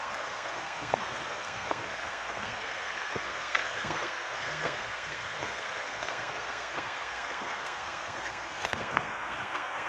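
Mountain stream rushing steadily, with a few faint footsteps on a dirt trail; the sound breaks off abruptly near the end.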